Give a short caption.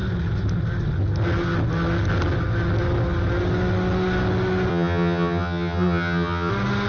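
Four-cylinder dirt-track stock car engine heard loud from inside the cockpit.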